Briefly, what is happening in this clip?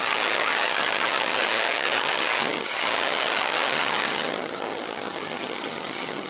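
Ocean surf washing onto a sandy beach.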